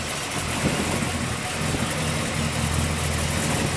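Chevrolet Impala Super Sport's engine running at idle as the car creeps past, a steady low engine note that grows a little louder toward the end.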